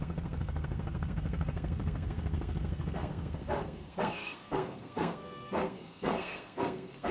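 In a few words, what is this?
steam locomotive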